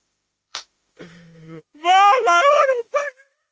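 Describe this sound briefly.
A man laughing hard.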